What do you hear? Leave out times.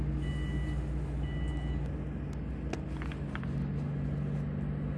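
Diesel engines of heavy construction machinery running steadily, with a few sharp metallic clanks.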